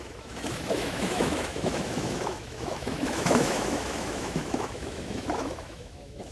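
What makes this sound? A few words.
sea waves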